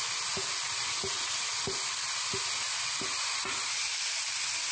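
Ponnanganni keerai (dwarf copperleaf greens) sizzling steadily in an open steel pan while grated coconut and cumin are spooned over them. Light clicks of the steel spoon come about every two-thirds of a second, and the sizzle grows a little louder near the end.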